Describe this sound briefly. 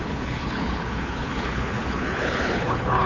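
Steady road traffic noise.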